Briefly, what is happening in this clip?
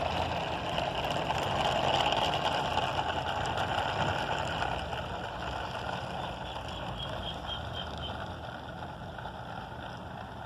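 HO-scale model freight train, boxcars and flatcars, rolling along the track with a steady running noise.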